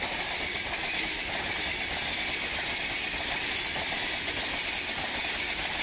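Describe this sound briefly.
Train wheels running on the rails at speed.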